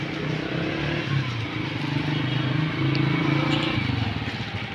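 Small motorcycle engine running, its pitch rising about three seconds in and dropping soon after, then settling into a fast, even putter near the end. An even hiss runs underneath.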